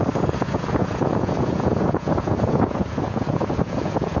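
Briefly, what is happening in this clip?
Wind buffeting the microphone over the running engine of a motorcycle being ridden along a road.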